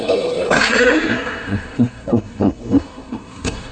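A drawn-out voice-like cry, cut by a sharp thud under a second in, then four short pitched bursts about a third of a second apart and another sharp knock near the end.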